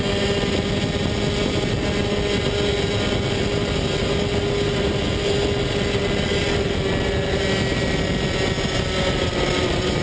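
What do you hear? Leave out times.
Rotax DD2 125cc two-stroke kart engine running hard at high revs, heard on board.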